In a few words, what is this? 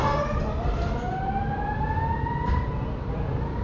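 siren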